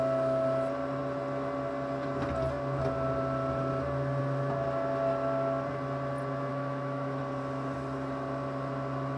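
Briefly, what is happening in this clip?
Case 580C backhoe's engine running steadily, heard from inside the cab, with a whine of several steady tones over a low hum.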